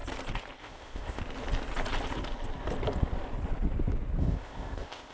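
Mountain bike descending a trail at speed, heard from a GoPro: wind rumbling on the microphone, with tyres rolling over dirt and rock and the bike rattling over bumps. Partway through, the tyres run onto the boards of a wooden bridge.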